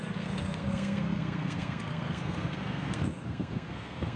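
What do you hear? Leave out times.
Road traffic.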